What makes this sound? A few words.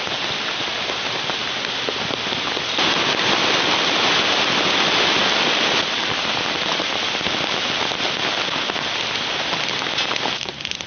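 rain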